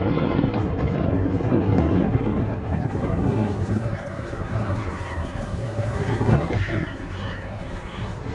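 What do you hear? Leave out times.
Electric brushless motor and propeller of a HobbyKing Moray mini pylon racer running on a 4-cell LiPo, a high whine that swells and fades as it makes fast passes.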